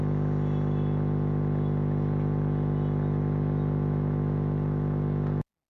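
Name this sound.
electrical hum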